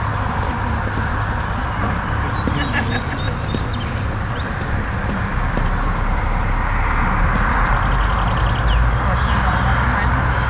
Schloßprunn, Riedenburg, Deutschland - An der Burg Prunn
Stimmen. Grillen zirpen. Aussenaufnahme.
Riedenburg, Germany